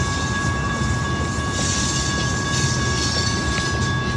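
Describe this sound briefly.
Freight cars loaded with lumber, with tank cars among them, rolling steadily past on the rails: a continuous rumble and clatter of wheels on track. Two steady high tones ring unbroken through it.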